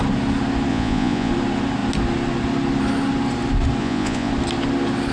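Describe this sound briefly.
Steady low machine hum.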